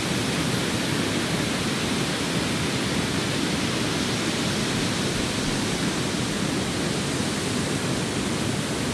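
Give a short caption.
Steady white-noise hiss, even across the range and unchanging in level, with no swells or breaks.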